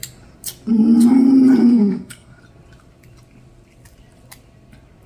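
A woman's drawn-out wordless moan, starting about a second in and lasting just over a second, with its pitch rising slightly and then falling. Around it come a few faint clicks of snow crab shell being picked apart.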